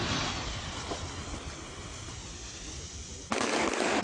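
Hissing fuse of a bundle of six Funke Blauer Berber F2 firecrackers (1.5 g flash powder each) burning and spraying sparks. About three and a half seconds in, the firecrackers start going off in a rapid string of sharp bangs.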